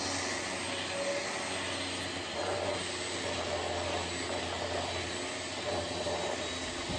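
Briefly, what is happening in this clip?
Electric random orbital sander running steadily, its 60-grit paper rough-sanding a shaped wooden oar, while a shop vacuum hosed to the sander draws off the dust.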